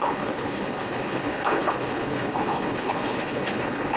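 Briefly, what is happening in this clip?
A spoon knocking and scraping against the sides of a crock pot while stirring a thick mixture of shredded chicken and sauce.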